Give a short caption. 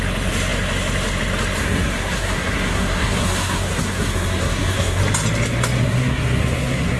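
Ford 4x4 pickup's engine running at low speed with a steady low hum as the truck tows the log on a buck arch.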